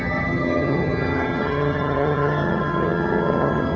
02 Dietrich Buxtehude_ BuxWV 180 — Christ, unser Herr, zum Jordan kam (D minor)
Berlin, Germany, 8 September